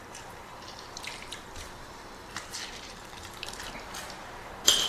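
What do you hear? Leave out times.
Orange halves squeezed by hand into a glass measuring cup: the juice squelches and drips, with faint scattered clicks.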